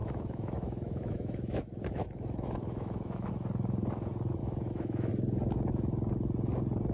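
Royal Enfield motorcycle engine running steadily at road speed, heard from the rider's seat. There is a brief drop with a couple of knocks about two seconds in, and it runs louder from about four seconds in.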